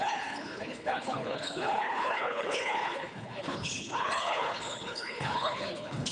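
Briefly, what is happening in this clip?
A basketball dribbled and bouncing on a hardwood gym floor during live play, with players and coaches shouting, all echoing in a large gym.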